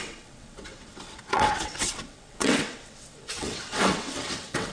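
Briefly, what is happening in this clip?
A small cardboard trading-card box being handled and set down on a table: a series of knocks and taps.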